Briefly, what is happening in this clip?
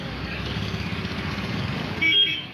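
Street traffic of motorbikes and scooters running past.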